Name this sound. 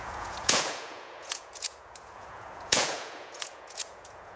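shotgun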